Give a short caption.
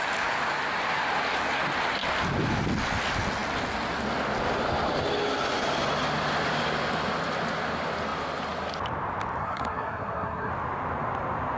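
Roadside passing noise as a bunch of racing cyclists goes by, mixed with motor-vehicle noise. It swells and fades several times.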